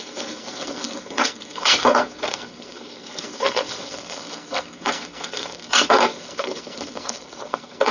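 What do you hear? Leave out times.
Staple gun firing staples through vinyl upholstery into a seat's wooden base.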